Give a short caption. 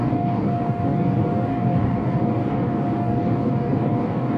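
Combine harvester running in a corn field, heard from inside its cab: a steady machine drone with a steady high whine over it.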